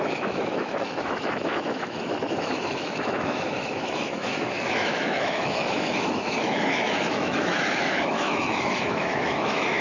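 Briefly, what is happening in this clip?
Gas roofing torch burning with a steady roar as it heats torch-on bitumen roofing membrane, its tone wavering slowly as it moves.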